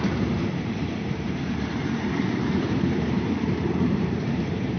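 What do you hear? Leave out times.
Passenger railway coaches rolling past at close range: a steady rumble of steel wheels on the rails.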